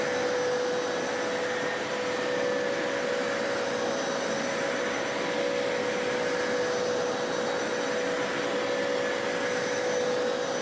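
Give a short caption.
Hoover PowerDash Pet and Power Scrub XL upright carpet cleaners running in suction-only mode, pulling water back out of the rug. Their motors make a steady, even drone with a constant hum.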